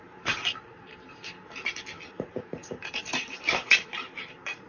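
Plastic toy food pieces handled on a plastic play tray: irregular clicks, knocks and scrapes, with a few quick low knocks about halfway through and the loudest clatter a little before the end.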